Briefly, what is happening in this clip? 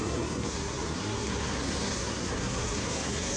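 Go-kart engine running hard on track, its pitch repeatedly rising and falling with the throttle.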